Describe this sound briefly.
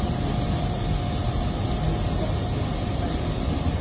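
Steady jet aircraft turbine whine.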